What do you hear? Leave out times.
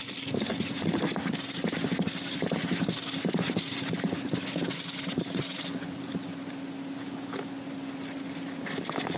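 Roborovski dwarf hamster scurrying and scratching about in cardboard tubes, an irregular run of light scrapes and taps on cardboard over a steady low hum.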